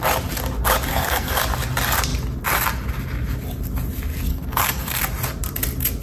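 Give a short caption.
Kitchen cooking sounds at the stove: runs of light clicks and taps from utensils and ingredients, and between them a steady low bubbling from a saucepan of rice-cake soup boiling.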